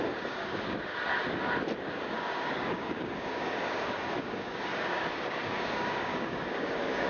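Incat 045 wave-piercing catamaran ferry under way close by: a steady rushing drone of its engines and wash with a faint steady whine, and wind buffeting the microphone.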